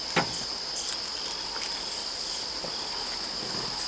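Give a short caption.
Steady high-pitched insect chorus in dusk woodland.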